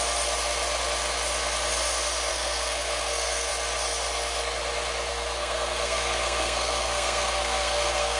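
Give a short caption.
Small benchtop belt sander running steadily.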